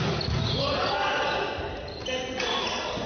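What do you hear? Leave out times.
Volleyballs being struck and bouncing on a hardwood gym floor, sharp smacks echoing in a large hall, with players' voices calling out between them.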